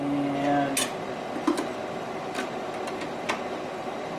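A few scattered light clicks from handling the vacuum former's metal clamping frame and the formed plastic sheet, the sharpest about a second in. A short low hum in the first second.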